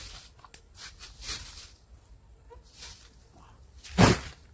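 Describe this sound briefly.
Plastic litter and a trash bag crinkling and rustling as trash is picked up with a reacher-grabber and bagged, in several short bursts.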